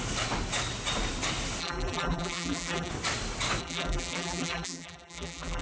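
Narrow-gauge steam locomotive working slowly, its exhaust chuffing about three times a second over a steady steam hiss. The sound drops off briefly about four and a half seconds in, then picks up again.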